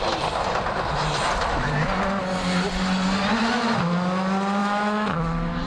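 Škoda Fabia R5 rally car's turbocharged four-cylinder engine driven hard at full revs. Its pitch drops sharply twice in the second half.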